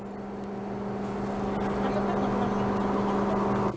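A steady low hum with a row of overtones at a single unchanging pitch, growing steadily louder over about four seconds and then cutting off abruptly.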